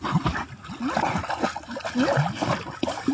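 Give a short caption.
Dogs swimming through lake water, their paddling making irregular splashes, plops and trickling.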